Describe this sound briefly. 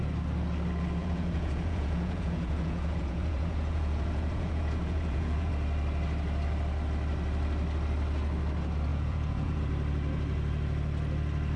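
UTB 445 tractor's four-cylinder diesel engine running steadily, heard from inside the cab, as it drives a rotary tiller through the soil. The engine's deep hum holds even throughout.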